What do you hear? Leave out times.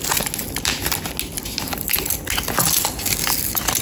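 Paper-backed plastic blister card of CR2032 lithium coin cells being torn and peeled open by hand.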